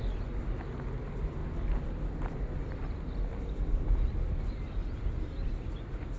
Taitung City, Taiwan - Walking along the river
Walking along the river, Fighter flight traveling through, Zoom H6 M/S